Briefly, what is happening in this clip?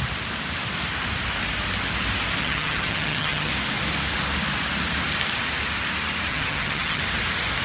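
Heavy rain falling steadily on a wet city street and pavement, an even hiss throughout, with a low rumble of traffic on the wet road underneath.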